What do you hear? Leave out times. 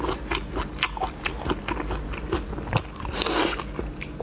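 A person biting into whole shrimp, crunching the shells and chewing, heard as a dense run of small crisp crackles with a few louder bites.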